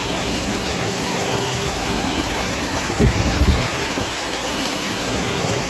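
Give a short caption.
Steady outdoor water hiss around a steaming hot-spring pool.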